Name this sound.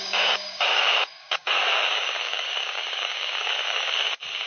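static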